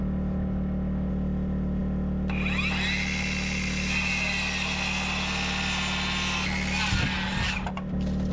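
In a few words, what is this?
circular saw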